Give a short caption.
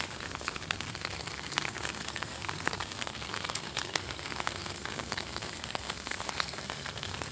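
Steady rain falling on a tiled rooftop floor and the leaves of potted plants: an even hiss made up of countless small drop taps.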